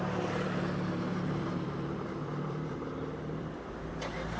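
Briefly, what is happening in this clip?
Motor vehicles passing on the road.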